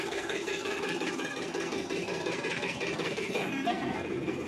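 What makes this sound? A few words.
tractor engine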